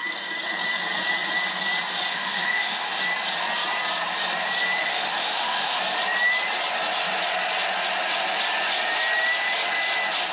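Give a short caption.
Electric blender running, blending mushroom sauce.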